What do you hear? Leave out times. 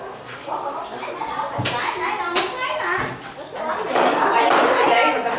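A knife chopping roast pork.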